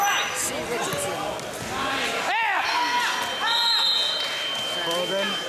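Shouts of coaches and spectators ringing around a gymnasium, in short bursts, with thumps of the wrestlers on the mat.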